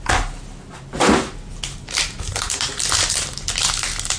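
Foil trading-card pack wrapper crinkling and being torn open by hand, faint, with a sharp click early on and a louder rustle a little over a second in.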